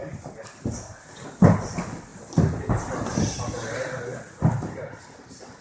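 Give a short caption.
Grappling practice: thumps of bodies against padded walls and mats, mixed with grunting, hard breathing and indistinct voices.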